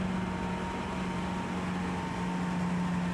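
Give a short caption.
Diesel engines of loaded Mitsubishi Fuso Canter light trucks labouring steadily up a hill.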